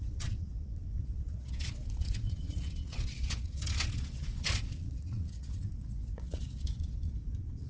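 Thin sapling branches and leaves rustling and crackling as a young macaque climbs and swings on them: scattered short snaps and crinkles, the sharpest about four and a half seconds in, over a low steady rumble.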